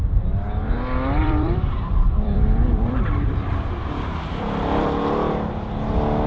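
Corvette's V8 engine revving up and down as the car is driven hard through an autocross cone course, the pitch rising about a second in and holding steady near the end, over a heavy low rumble.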